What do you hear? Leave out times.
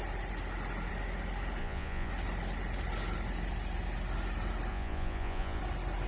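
Steady low rumble of a running 2023 Toyota Camry Hybrid heard from inside the cabin.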